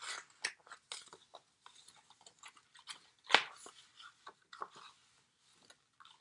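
Pages of a picture book being handled and turned: paper rustling and crinkling with a series of short crisp clicks. The loudest snap comes about three seconds in, as the page flips over.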